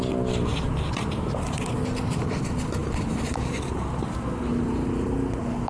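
Tennis ball being struck: a few sharp pops spaced one to two seconds apart, the last near the end the loudest.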